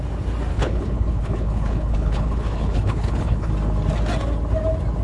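Sand and small gravel scraping and pouring as a plastic toy loader bucket is pushed through a sand pile by hand and tipped into a toy trailer, with a couple of sharp gritty clicks, over a steady low rumble.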